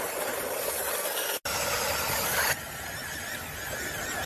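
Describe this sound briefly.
3D-printed RC model KV-1 tank running: its small electric drive motors and printed gears whining while the plastic tracks grind over the wood.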